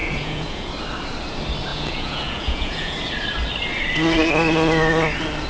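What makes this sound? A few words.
insect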